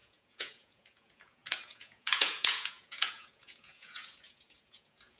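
Small plastic packs of seed beads being handled and opened: a run of irregular clicks, rattles and crinkles, loudest about two and a half seconds in.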